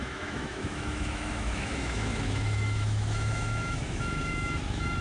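Small dump truck backing up, its reverse alarm beeping about once a second over the running engine, which grows louder around the middle.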